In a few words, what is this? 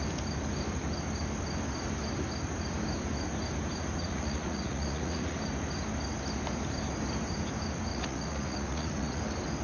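insects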